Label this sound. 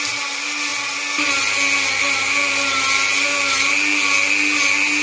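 rotary tool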